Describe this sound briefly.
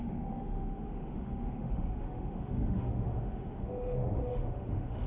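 Shanghai Metro Line 2 train running between stations, heard from inside the carriage: a steady rumble of wheels on track.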